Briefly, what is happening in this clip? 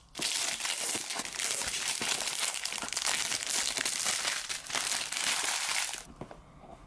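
Hands handling a shrink-wrapped cardboard figure box: scattered taps, clicks and plastic crinkles.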